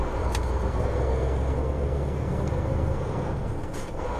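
Semi-truck's diesel engine droning steadily with road noise, heard from inside the cab while driving, with two short sharp sounds about half a second in and near three and a half seconds in.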